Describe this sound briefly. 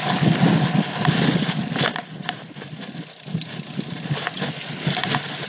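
Trek Full Stache 8 mountain bike ridden down a rough dirt trail: tyre rumble and rattling over the ground, with many sharp clicks and knocks from the bike.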